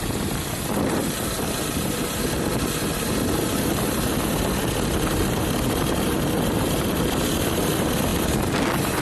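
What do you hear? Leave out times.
Wind rush and the TVS Apache RTR 160 4V's single-cylinder engine, loud and steady while riding and picking up speed.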